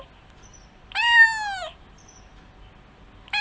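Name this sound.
cat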